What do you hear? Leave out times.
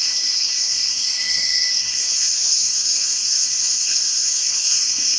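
Sliding-table panel saw running with no wood being cut: its spinning circular blade gives a steady high whine over a hiss.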